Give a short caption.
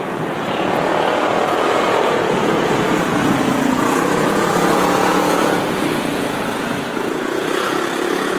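Road traffic passing on a city street.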